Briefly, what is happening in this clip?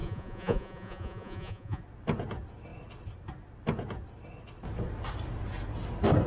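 Hand work in a pickup's engine bay: irregular knocks, clunks and rattles of parts and tools being handled and fitted.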